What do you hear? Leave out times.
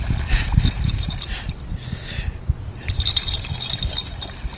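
Water splashing and sloshing as a dog wades and moves through shallow lake water, with many short irregular splashes over a constant low rumble.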